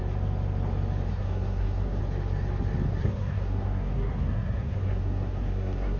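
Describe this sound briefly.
Mercedes SL55 AMG's supercharged V8 idling steadily while the electro-hydraulic folding hardtop starts to open.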